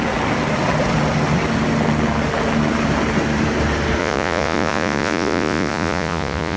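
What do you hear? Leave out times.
Air ambulance helicopter running close by as it lifts off and climbs away.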